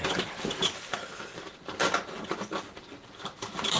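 Metal bulldog clips being handled and clipped onto the edge of a painting board on an easel: small scraping and rustling, with two sharp clicks about two seconds apart, one halfway through and one near the end.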